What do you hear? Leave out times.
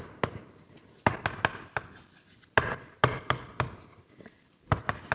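Chalk writing on a blackboard: a run of quick taps and short scratching strokes in clusters, with brief pauses between them, as a formula is written out.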